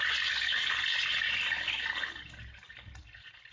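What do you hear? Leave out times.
Garlic cloves frying in oil in a wok, with clicks and knocks of a metal spatula against the pan.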